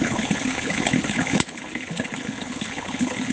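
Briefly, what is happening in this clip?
Steady rushing of running water.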